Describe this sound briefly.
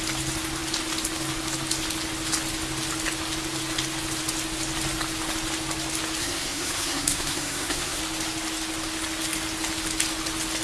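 Steady rain falling, a dense patter of drops hitting a surface, over a steady low hum.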